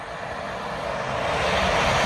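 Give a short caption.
Train approaching and passing close by.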